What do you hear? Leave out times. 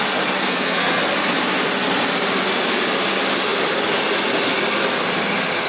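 Case 821B wheel loader's 128 kW diesel engine running under load as the loader drives and raises its bucket.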